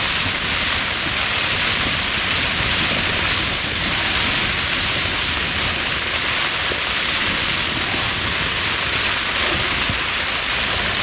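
Heavy rain beating steadily on a Hilleberg Staika tent's flysheet, heard from inside the tent.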